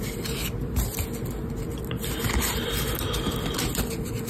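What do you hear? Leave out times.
Cardboard trading cards flipped through by hand, one card slid off the stack after another: faint rubbing of card stock with scattered soft flicks and ticks at irregular intervals.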